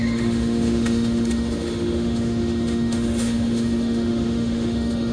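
Hydraulic scrap metal baler running: a steady, even hum from its hydraulic power unit while the ram works. A brief high squeal comes right at the start.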